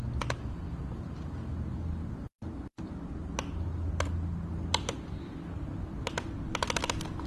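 Sparse keystrokes on a computer keyboard, with a quick run of several keys about seven seconds in, over a steady low hum. The sound cuts out completely twice for a moment near the middle.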